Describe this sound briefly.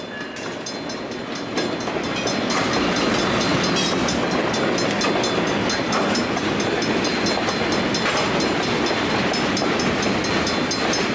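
Freight cars rolling over a road crossing: a steady rumble of steel wheels on rail.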